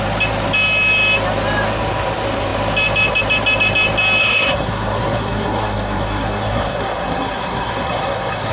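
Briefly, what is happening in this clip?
Diesel engine of a JCB 3DX backhoe loader working, with a tractor engine running alongside.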